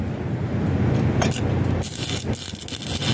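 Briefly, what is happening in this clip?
Electric arc welding.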